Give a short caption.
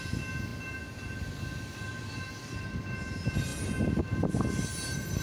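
Slow BNSF double-stack container train rolling past: a continuous rumble and clatter from the intermodal well cars' wheels on the rails, over a steady high ringing.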